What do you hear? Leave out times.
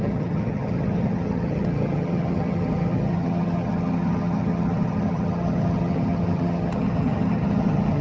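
Steady drone of a moving vehicle's engine and road noise, heard from inside the cabin.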